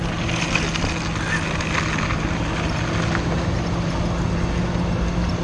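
A bicycle rolling on asphalt, heard from a camera mounted on the bike: tyre and road noise with small rattles and clicks from the bike and its wicker basket, over a steady low hum.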